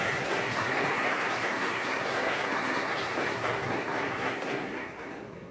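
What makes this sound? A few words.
applause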